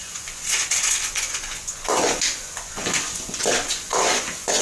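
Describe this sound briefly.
Steel ladle scraping and clinking against an aluminium kadai in many irregular strokes while stirring chana dal frying in hot oil, with the oil's faint sizzle underneath.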